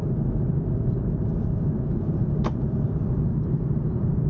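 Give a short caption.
Steady low roar inside an airliner cabin in flight: jet engine and airflow noise coming through the fuselage.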